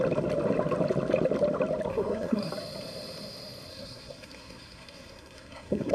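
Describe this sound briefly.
Scuba diver breathing through a regulator underwater.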